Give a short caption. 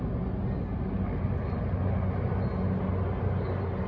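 A formation of military helicopters flying past, their rotors and turbines making a steady low drone that grows slowly louder as they approach.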